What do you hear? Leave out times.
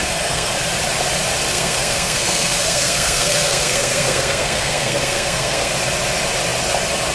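Liquid nitrogen poured into copper LN2 overclocking pots at about −100 °C, boiling off with a steady hiss as the pots cool toward full pot.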